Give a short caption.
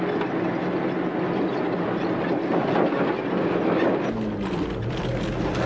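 Army cargo truck's engine running hard, its pitch dropping and climbing a few times as it shifts.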